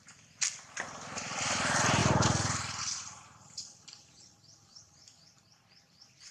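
A motor vehicle swells past and fades, loudest about two and a half seconds in, after a few sharp ticks. A run of quick, repeated high bird chirps follows.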